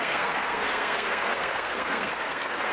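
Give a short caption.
Audience applauding steadily, many hands clapping together, in response to a joke's punchline.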